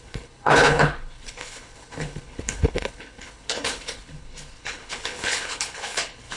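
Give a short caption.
A sealed plastic packaging bag being torn open and its contents unpacked.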